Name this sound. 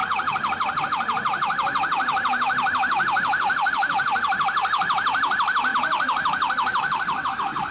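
ambulance siren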